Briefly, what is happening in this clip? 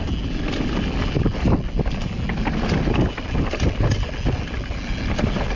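Mountain bike descending a rough dirt forest trail at speed: tyre rumble over roots and bumps, with the bike's frame and parts rattling and clattering and wind buffeting the action camera's microphone.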